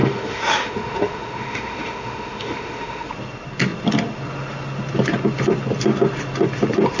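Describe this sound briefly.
Small plastic toy-robot parts and wires being handled on a workbench: scattered clicks and light knocks.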